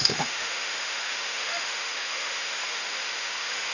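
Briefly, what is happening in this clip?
A shallow woodland stream running over rocks and small cascades: a steady rush of water.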